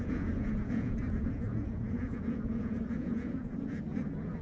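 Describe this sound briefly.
A large flock of Indian Runner ducks quacking together in a dense, continuous chorus.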